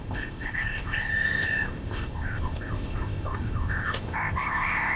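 Chickens clucking in a farmyard. There is a longer held call about a second in, a run of short clucks after it, and a thicker burst of clucking and cackling near the end.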